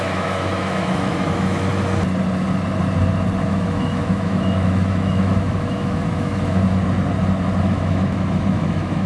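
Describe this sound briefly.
Kubota DC-70 rice combine harvester's diesel engine running steadily under load while the machine cuts and threshes rice, a low droning hum with mechanical clatter over it. A faint high beeping comes and goes a few times.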